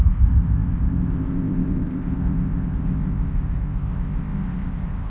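A steady, deep rumble with a low droning hum in it, unbroken and even in level.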